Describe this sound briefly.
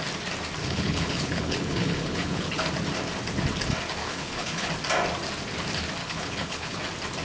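Steady rain falling during a thunderstorm.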